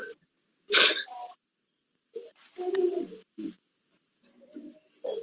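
Short, scattered bursts of a person's voice and breath over a video call. The loudest is a single sudden burst about half a second in, followed by a few quieter low mutters.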